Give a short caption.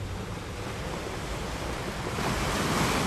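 Sea waves washing onto a rocky shore.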